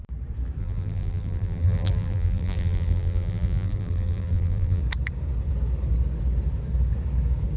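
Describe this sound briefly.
Wind buffeting the microphone: a steady low rumble.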